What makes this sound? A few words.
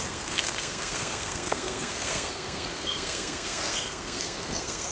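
soil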